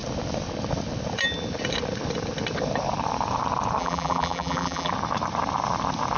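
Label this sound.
boiling pot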